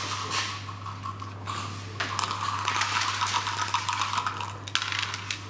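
Dice rattled in a clear plastic dice cup and thrown onto a wooden backgammon board, clattering on the wood with a sharp click near the end.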